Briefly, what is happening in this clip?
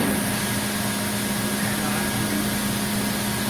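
Large multi-spindle CNC router running, a steady mechanical hum with a constant high whine and even hiss.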